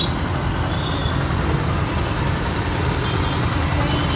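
Mixed road traffic passing close by, mostly motorcycles and scooters with a three-wheeler and cars: a steady rumble of engines and tyres. Faint horn beeps sound in the distance about a second in and again near the end.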